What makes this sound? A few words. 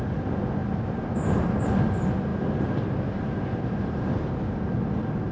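car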